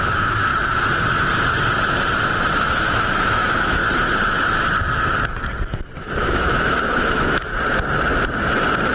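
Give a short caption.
Super Puma helicopter running loud overhead during a winch hoist: a steady high turbine-and-gearbox whine over heavy rumble, with a few brief dips.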